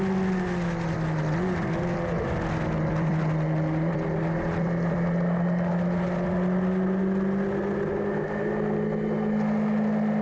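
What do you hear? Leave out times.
Yamaha XJ900N's air-cooled inline-four engine running hard on a circuit, its revs rising and falling repeatedly through acceleration and gear changes.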